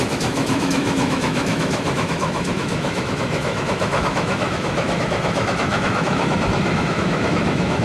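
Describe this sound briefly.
DB class 23 steam locomotive approaching and passing close by, getting steadily louder.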